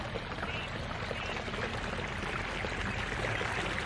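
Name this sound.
creek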